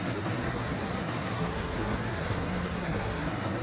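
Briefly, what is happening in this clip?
Steady rush of wind and engine noise from a Cessna 210 Turbo Centurion in flight, a constant even roar with no distinct engine tone standing out.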